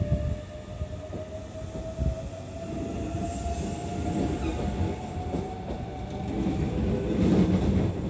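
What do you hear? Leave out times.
Hankyu 8300 series electric train pulling out of the station.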